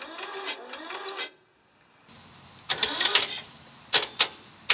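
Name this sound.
tractor engine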